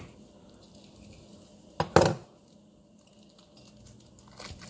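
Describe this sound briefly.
Plastic wrap on a cucumber crinkling and tearing as it is handled and pulled at.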